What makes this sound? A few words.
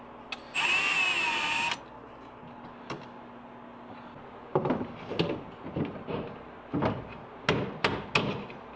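cordless drill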